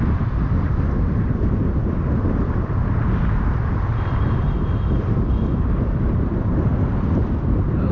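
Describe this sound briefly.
Steady low rumble of road and traffic noise from a car driving through city streets.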